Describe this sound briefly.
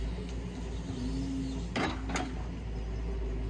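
Excavator diesel engine running steadily under a low wavering hum.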